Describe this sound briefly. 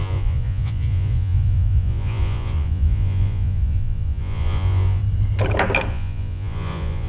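Small steel gun parts and hand tools being handled at a workbench: faint scattered clicks and clinks over a steady low hum.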